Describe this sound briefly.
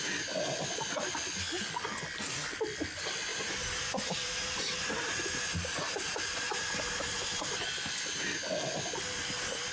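Soft handling clicks and rustles.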